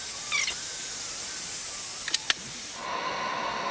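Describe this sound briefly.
Heat gun on its low setting blowing steadily: a continuous hiss with a faint motor whine.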